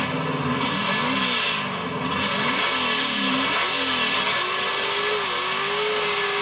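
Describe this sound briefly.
Drag race car's engine running, heard through in-car camera audio with heavy hiss.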